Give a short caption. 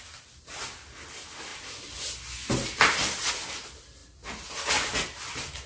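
Foam packing wrap rustling and crinkling in irregular bursts as it is pulled and unwound by hand from a bike frame.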